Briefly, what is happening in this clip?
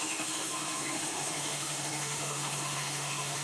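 A large vertical band sawmill running steadily, its drive and blade giving an even mechanical hum and whir.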